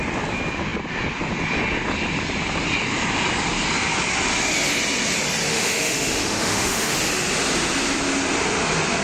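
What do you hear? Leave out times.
Airbus A330-900neo airliner's Rolls-Royce Trent 7000 turbofans on final approach and landing.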